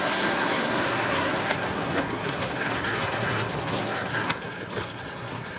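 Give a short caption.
Deutz-Allis 9170 tractor's diesel engine running steadily under load while pulling a Hesston 4760 big square baler.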